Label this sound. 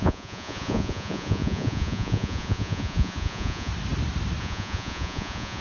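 river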